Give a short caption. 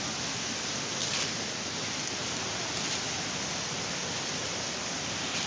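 Steady rushing hiss of a mountain creek's flowing water.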